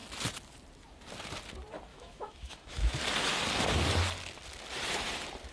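Plastic bags rustling and crinkling as they are untied and pulled off the mouth of an earthenware pickle jar. The rustling is loudest for about a second and a half from about two and a half seconds in, with a shorter burst about four and a half seconds in.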